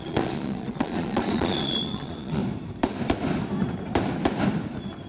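Aerial fireworks bursting in an irregular series of about a dozen sharp bangs over a continuous crackling rumble, with a brief high whistle about one and a half seconds in.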